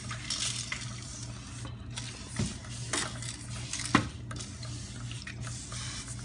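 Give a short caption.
Handheld sprayer misting a mold-removal product onto wet wall studs and drywall: several bursts of hiss with a few sharp clicks, over a steady low hum.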